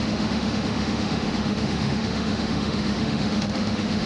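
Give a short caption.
Ford 8N tractor's four-cylinder flathead engine running steadily on its replacement carburetor while pulling a box blade, with a gritty crunch of gravel under the blade.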